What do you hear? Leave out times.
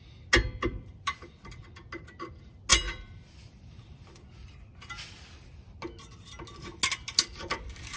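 Scattered metallic clicks and taps of a flat screwdriver prying the old brake pad hardware clips off a rear brake caliper bracket.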